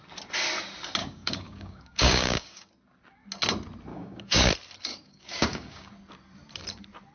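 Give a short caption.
Makita DTW285Z cordless impact wrench running on a scaffold coupler nut in several short, separate bursts.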